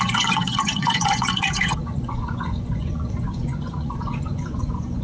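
Aquarium filter's outflow splashing and dripping into the tank over a steady low pump hum. The splashing drops away about one and a half seconds in, leaving the hum and a faint trickle.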